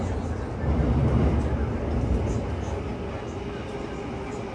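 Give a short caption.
A Downtown Line MRT train running, heard from inside the carriage: the steady rumble and hum of the train in motion.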